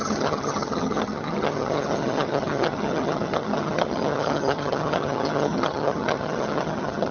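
Narrow-gauge steam train passing close by: the Fletcher-Jennings 0-4-0 well-tank locomotive Dolgoch, then its vintage carriages, rattling with irregular sharp clicks from the wheels over the track. The sound is loud and fades near the end as the train moves away.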